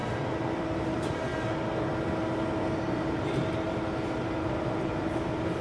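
Hydraulic press brake's oil pump and motor running, a steady hum with a held mid-pitched tone and a fainter overtone above it.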